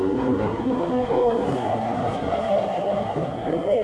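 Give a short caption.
Keisei 3700 series commuter train heard from inside the car as it brakes into a station: the traction motors' whine falls steadily in pitch under the running noise, with higher squealing tones as it nears a stop.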